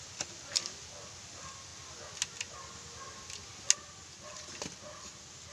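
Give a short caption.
Rubber band being stretched and wound by hand around a small piece of wood: about half a dozen sharp clicks and snaps scattered over a faint steady background.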